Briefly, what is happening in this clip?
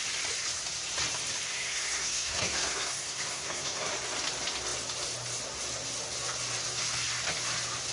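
Shower water running in a steady hiss, with irregular sharp taps and splashes throughout.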